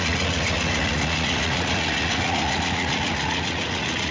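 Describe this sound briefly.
Norfolk Southern diesel-electric locomotives running close by.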